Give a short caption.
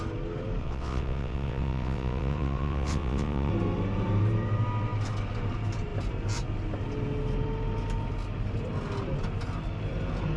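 Fendt 724 Vario tractor's six-cylinder engine running steadily as it drives and turns with a front snow plough, with a whine that rises and falls with its speed. Sharp clicks are scattered throughout.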